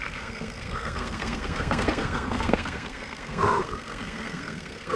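Mountain bike ride noise on a dusty, rocky downhill trail: tyres running over loose dirt and rock, the chain and frame rattling, and wind rumbling on the microphone. Two brief louder sounds stand out, about three and a half seconds in and again near the end.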